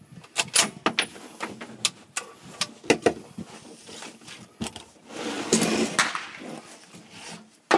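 Irregular knocks, clicks and rustling of a rifle and shooting gear being handled and shifted against a wooden barricade, with a louder knock near the end.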